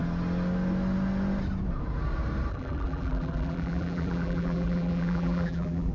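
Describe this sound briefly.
Car engine pulling hard through a track lap.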